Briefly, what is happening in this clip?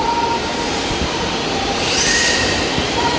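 Radio-controlled drift cars running on a smooth indoor track, their electric motors whining and their tyres hissing as they slide.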